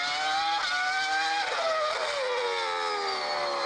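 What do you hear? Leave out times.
Formula 1 car's engine at racing speed, its pitch climbing as it accelerates and falling away as it slows, over and over.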